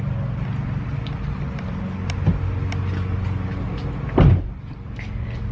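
A steady low mechanical hum, with one loud thump about four seconds in.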